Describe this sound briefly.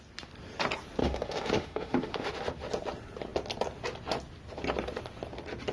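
Plastic accessory bags crinkling and rustling in short bursts as they are handled.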